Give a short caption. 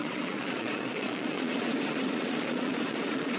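Metal lathe running steadily while turning an R8 tooling shank under flood coolant: a constant low hum under an even hiss.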